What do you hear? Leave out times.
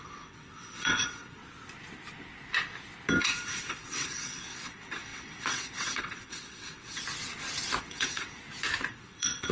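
A small brush clinking and tapping against a ceramic bowl as it is dipped in finishing oil, with faint rustling of newspaper and handling of a wooden gun stock.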